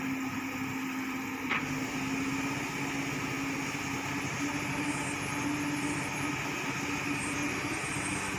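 Komatsu hydraulic excavator's diesel engine running steadily under load as it digs and lifts wet soil, with a single sharp knock about one and a half seconds in.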